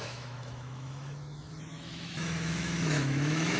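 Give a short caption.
Cars accelerating hard past on a road, engine pitch climbing.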